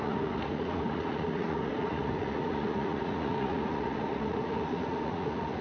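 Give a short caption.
Steady rolling noise of a Surly Bridge Club bicycle on the move: a constant rumble with a steady hum running through it, as the tyres roll on pavement.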